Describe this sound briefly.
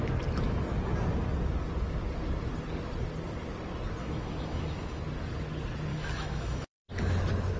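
Steady low engine drone with wind noise on the microphone, and a few small clicks and taps.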